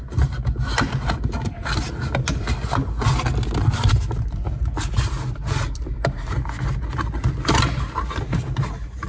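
Plastic trim covers of a rear-view mirror mount being handled and pressed together, with scattered scrapes and sharp clicks of plastic, the loudest click near the end. The covers won't close because wires are caught in their way. A low steady hum runs underneath.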